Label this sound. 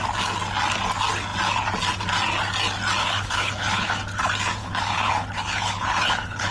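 spoon stirring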